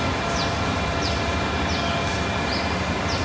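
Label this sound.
bird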